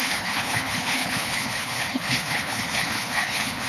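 Whiteboard eraser rubbing across a whiteboard in quick repeated back-and-forth strokes, wiping off marker writing.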